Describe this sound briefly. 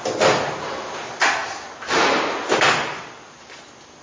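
Rustling, clattering handling noise of hand tools and jumper wires being picked up.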